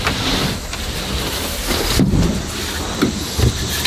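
Door of a small wooden outhouse being opened, followed by a few short knocks and bumps of handling.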